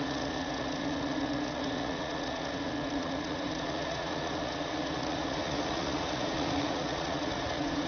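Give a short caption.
Twin motors and propellers of an FPV model airplane, heard from the onboard camera.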